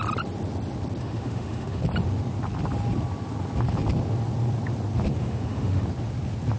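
Steady low rumble with a faint click about one and a half seconds in.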